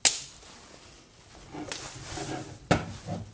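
Two sharp metallic clicks about two and a half seconds apart from an AR-15 being put back together. The upper receiver is closed down onto the lower and the rear takedown pin is pushed back in. Faint handling noise falls between the clicks.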